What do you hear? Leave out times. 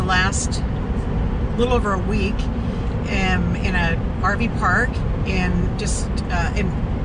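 Steady low road and engine rumble inside the cab of a pickup truck driving at highway speed, with people talking over it.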